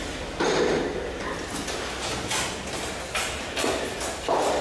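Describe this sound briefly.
A run of irregular thumps and knocks, with some indistinct voices, echoing in a large room.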